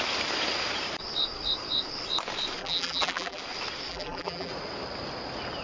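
Outdoor orchard ambience: leaves and branches rustling under a steady high whine, with a run of seven short, evenly spaced high notes about one and a half seconds in and a few sharp clicks.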